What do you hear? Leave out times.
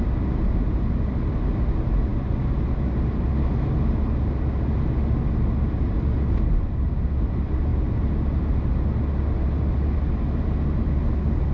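A car driving along a road, with a steady low rumble of tyres and engine.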